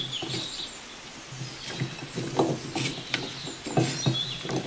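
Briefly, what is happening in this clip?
Scattered light clicks and taps of food being handled.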